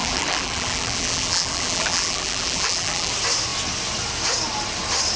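Deep fryer oil sizzling around baskets of fries: a steady hiss over a low hum, with light clicks now and then.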